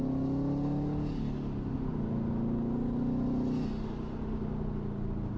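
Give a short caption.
2005 Subaru Impreza WRX STi's turbocharged flat-four engine accelerating through the gears, heard from inside the cabin. The pitch climbs in each gear and drops back at each shift, several times over.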